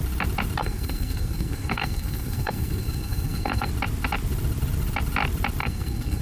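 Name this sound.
clicks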